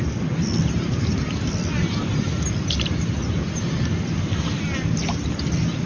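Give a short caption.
A steady low rumble of wind buffeting the microphone beside open water. A few faint high bird chirps and small clicks sit over it.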